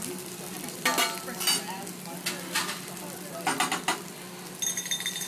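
Vegetables sizzling as they hit a hot teppanyaki griddle, with a metal spatula clanking sharply against the griddle and plate several times. A fast ringing rattle starts about four and a half seconds in.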